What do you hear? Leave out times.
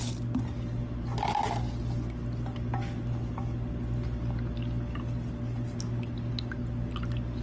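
A silicone spatula stirring a liquid soy-sauce and pineapple-juice marinade with powdered spices in a glass bowl: soft sloshing and scraping.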